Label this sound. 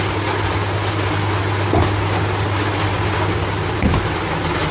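beads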